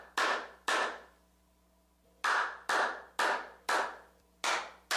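Loud hand claps in a slow, even beat, about two a second, each trailing off in a ringing echo, with a pause of about a second after the first three.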